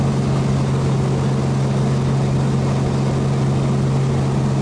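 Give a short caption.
Helio Courier's geared Lycoming GO-480 flat-six engine and propeller droning steadily in flight, heard inside the cabin along with the rush of the airflow.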